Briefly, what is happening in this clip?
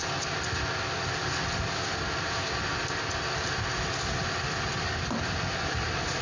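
A knife chopping a watermelon slice into cubes over a steel pot, in quick light clicks.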